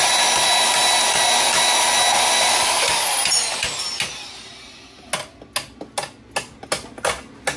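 Portable band saw running as it cuts through stainless steel pipe, then the motor winding down, its whine falling in pitch. After that comes a run of sharp knocks and clicks, roughly two a second, as the cut pipe is fitted into place on the bike.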